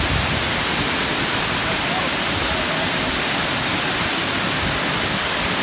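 Gooseberry Falls, a waterfall on a river, rushing steadily as white water pours over rock ledges into the pool below.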